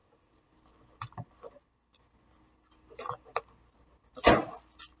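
Slime being stirred with a mixing tool in a glass bowl: a few scattered clicks and scrapes, then a louder short thump about four and a half seconds in.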